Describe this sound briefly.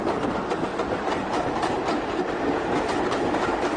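Diesel locomotive hauling a train of coaches, approaching and growing louder until it passes close by with steady engine noise and rapid clicking of wheels over the rails.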